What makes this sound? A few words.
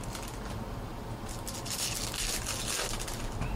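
card pack wrapper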